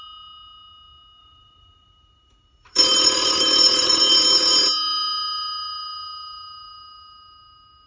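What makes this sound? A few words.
telephone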